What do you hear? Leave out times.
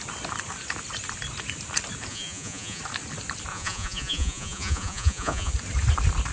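Cats and rabbits eating together from bowls: steady small wet clicks of chewing and lapping.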